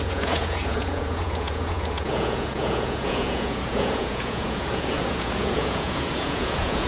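An insect trilling one steady, high-pitched note without a break.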